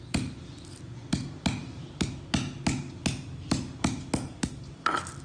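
Stone pestle (ulekan) striking a volcanic stone mortar (cobek), pounding galangal to bruise it for a spice paste: a run of sharp stone-on-stone knocks, about two or three a second, a dozen in all.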